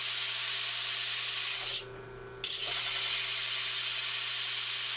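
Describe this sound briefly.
Drill press with a diamond-coated core bit grinding through wet tile: a steady hissing grind over the hum of the press motor.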